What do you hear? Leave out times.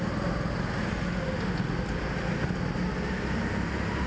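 Go-kart engine heard on board, running hard, its pitch rising and falling over and over as the kart speeds up and slows.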